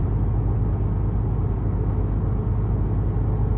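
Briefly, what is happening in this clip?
Excursion boat's engine running steadily, a low even drone heard on board.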